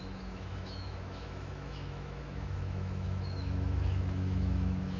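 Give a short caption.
Small birds chirping outdoors in short, high calls, many of them sliding quickly downward, scattered throughout.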